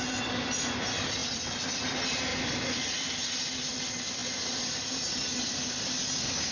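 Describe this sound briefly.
Double-stack intermodal container train's well cars rolling past on steel rails: a steady loud rush of wheel noise.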